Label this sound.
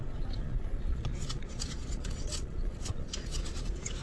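food wrapper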